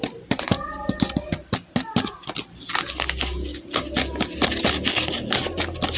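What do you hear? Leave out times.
Dry flour mixture being stirred in a bowl by hand: fast, irregular scraping and light ticking of the utensil against the bowl through the powder, kept up throughout.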